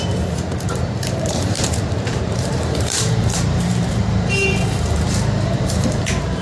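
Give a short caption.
Clear plastic shrink-wrap crackling and crinkling as it is picked at and peeled off a cardboard box.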